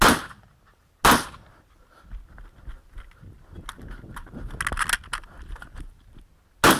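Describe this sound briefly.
Rifle shots fired in quick succession, close to the shooter.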